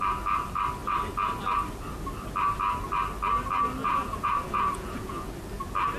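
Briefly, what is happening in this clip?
A frog calling.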